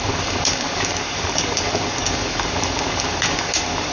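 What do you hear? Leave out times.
Wood fire crackling in an open stove: faint, irregular pops and snaps, a few louder ones, over a low steady hum.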